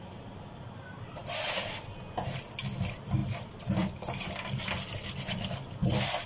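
Hands rubbing and turning a bowlful of small wet mola fish with salt in a steel bowl: irregular wet squelching and sloshing that starts about one and a half seconds in, loudest about five and a half seconds in.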